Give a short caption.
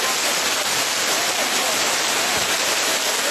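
Heavy rain pouring down steadily on the tent canopy overhead and the field around it.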